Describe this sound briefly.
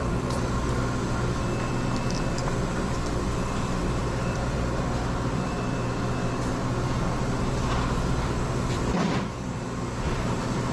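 Steady electrical hum of convenience-store machines: the frozen-drink (Slurpee) machines, drink dispensers and coolers running.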